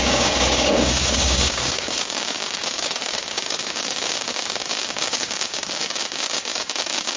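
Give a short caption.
Dominator Hot Lips fountain firework burning.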